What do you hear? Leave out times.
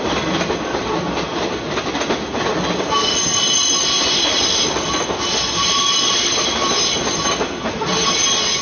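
JR 115 series electric train running past close by.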